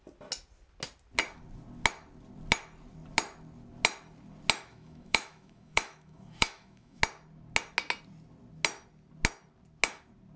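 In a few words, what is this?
hammer on anvil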